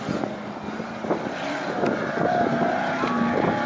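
Off-road race truck's engine running hard as it climbs a dirt hill. Its steady note wavers slightly in pitch and grows a little louder.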